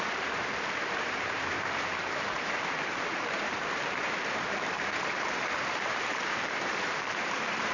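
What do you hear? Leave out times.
A large audience applauding, a dense, steady clapping that holds at an even level.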